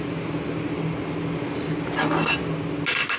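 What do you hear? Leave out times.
A steady machine hum.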